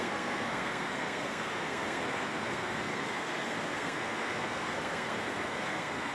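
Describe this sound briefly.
Fast-flowing floodwater rushing through a flooded street: a steady, unbroken rush of water.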